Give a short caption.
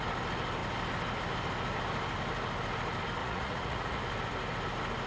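Heavy diesel semi-truck engine idling steadily.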